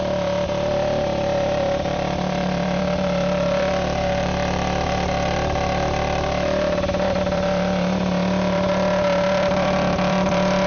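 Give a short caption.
2007 Yamaha YZ250F's single-cylinder four-stroke engine idling steadily through an aftermarket silencer.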